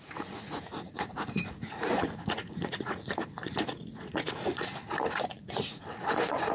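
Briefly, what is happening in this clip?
A bulldog eating from a plastic bowl: irregular wet chewing, smacking and licking with sharp crunches, on a meal of chicken, rice, cabbage and apple.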